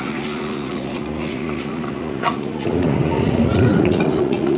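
Soaked rice poured from a bowl into an aluminium cooking pot, a soft rustling patter that grows louder about three seconds in, over a steady low hum.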